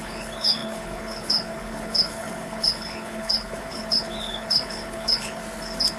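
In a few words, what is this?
chirping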